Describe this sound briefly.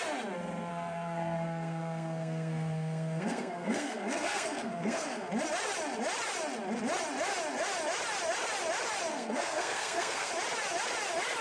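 Red Bull Racing Formula One show car's V8 engine revved loud on the spot in quick repeated throttle blips, the pitch jumping up and down.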